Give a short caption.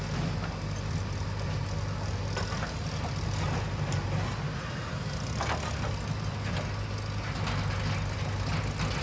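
JCB 3DX backhoe loader's diesel engine running steadily under load while the backhoe digs and loads soil. A few sharp knocks break through.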